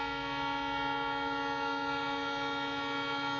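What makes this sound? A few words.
train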